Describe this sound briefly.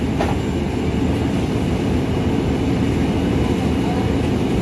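Garbage truck's diesel engine running steadily under PTO load while the Repsa rear-loader's hydraulic packer blade cycles through the hopper.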